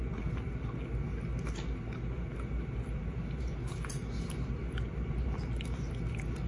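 A person chewing a snack with mouth closed, close to the microphone, with scattered small mouth clicks.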